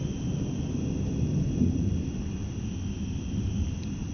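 Thunder rumbling low and rolling, slowly dying away toward the end.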